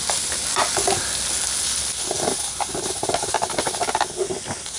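Sausages and sliced onions sizzling in a frying pan on a butane camping stove, with a steady hiss. Metal tongs click and scrape against the pan many times as the onions are stirred.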